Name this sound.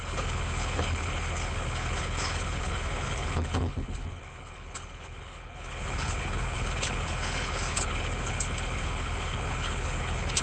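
race car engine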